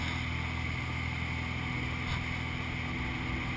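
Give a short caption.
Piston engine and propeller of a small aircraft droning steadily in flight, heard inside the cabin, with a couple of brief knocks.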